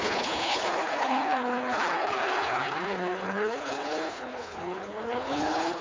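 A modified drift car's engine revving up and falling back again and again as the driver works the throttle through a slide, over the hiss of the rear tyres skidding on tarmac.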